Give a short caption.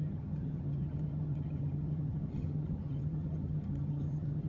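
Steady low rumble of an airliner's engines and rushing air, heard inside the passenger cabin during the descent to land.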